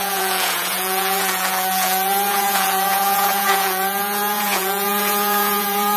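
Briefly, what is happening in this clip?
Corded electric string trimmer running while cutting grass and weeds, its motor whine dipping in pitch again and again as the line bogs down in the growth and recovering.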